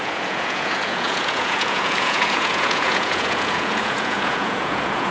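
Steady hiss of road traffic, without any clearly heard siren.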